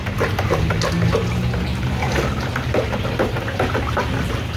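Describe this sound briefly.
Salt water sloshing and splashing in a plastic pitcher as a hand stirs it round and round to dissolve the salt, with many small irregular splashes.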